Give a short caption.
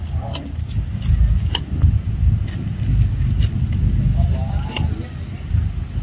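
Outdoor ambience.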